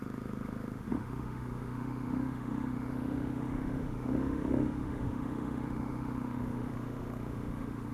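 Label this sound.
dirt bike engine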